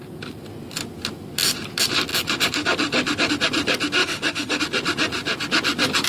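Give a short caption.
Hand sawing with a long thin blade through the wooden equipment tray inside a fiberglass glider fuselage: rapid back-and-forth rasping strokes in several runs, with short pauses between them.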